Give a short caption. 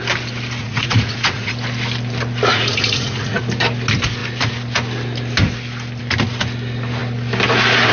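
Steady electric motor hum of a drain-cleaning cable machine, with irregular knocks and clatter and water splashing in the sink, as a kitchen drain line plugged with grease is cleared.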